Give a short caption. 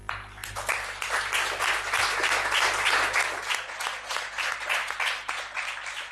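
A small audience applauding.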